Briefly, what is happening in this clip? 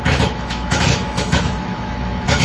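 Microwave oven running with a steady hum while popcorn pops inside.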